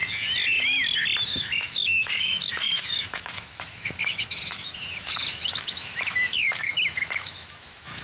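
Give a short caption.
Many birds chirping in quick, overlapping calls, with scattered short rustles.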